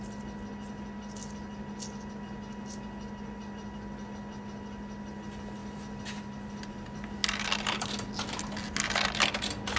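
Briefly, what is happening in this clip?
Vending machine humming steadily, with long stretches of mechanical clicking and rattling from its coin mechanism as it is worked by hand.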